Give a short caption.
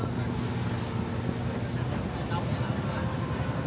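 River ferry's engine running steadily, with the churn of its wake water and wind on the microphone.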